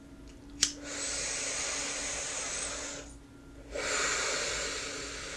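A sharp click, then two long, hissing sniffs through the nose, each two to three seconds, with a short pause between, as a small bottle is held to the nose.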